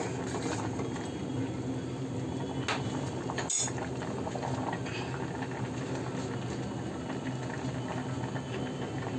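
Rice kheer (milk and rice) bubbling steadily as it simmers in a stainless steel pot. Two sharp metal clinks about two and a half and three and a half seconds in, the second louder: the steel ladle knocking against the pot.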